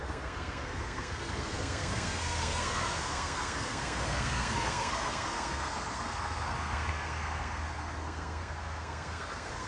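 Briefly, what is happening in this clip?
A rushing outdoor noise with a low rumble underneath, swelling and fading several times.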